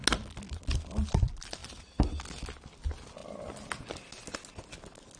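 Plastic shrink-wrap film crinkling and crackling as hands tear and peel it off a cardboard box, in irregular sharp crackles, the loudest just after the start and near the end.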